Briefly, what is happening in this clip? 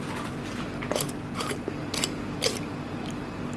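Knife cutting through raw fish flesh and scraping along the bones as a fillet is peeled away: irregular small clicks and wet squishing over a faint steady low hum.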